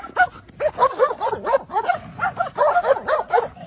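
Dogs barking and yipping excitedly. A few single barks come first; from about a second in the barks come thick and fast, overlapping one another.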